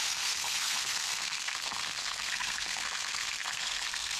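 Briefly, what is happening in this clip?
Small whole fish, red mullet among them, frying in hot oil in a pan over a campfire: a steady, even sizzle.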